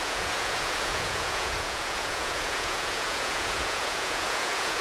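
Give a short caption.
Rushing water of a fast stream, a steady continuous rush.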